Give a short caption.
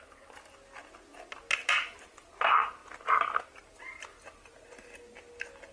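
Close-up chewing and crisp crunching of raw water morning glory greens, in scattered bites.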